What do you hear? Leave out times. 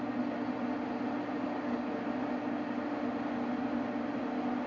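Steady electrical hum of JR Kyushu electric trains standing at the platform.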